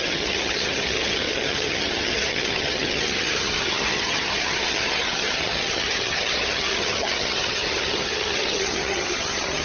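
Shallow stream water flowing steadily, an even rushing noise, with one short click about seven seconds in.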